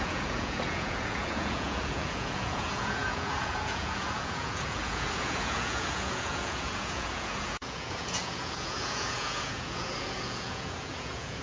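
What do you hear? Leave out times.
City street traffic noise.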